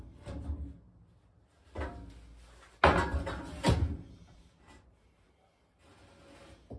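Heavy metal table-saw top being lowered onto the saw's base: a few knocks as it is manoeuvred, then two loud metallic clanks about two and a half and three and a half seconds in as it seats, followed by lighter scraping as it is shifted into place.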